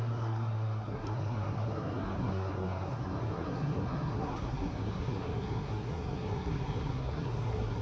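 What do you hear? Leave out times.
Rolls-Royce 250 turboprop and propeller of a Cessna P210 Silver Eagle running at low power while the aircraft rolls on the ground after landing, heard inside the cockpit.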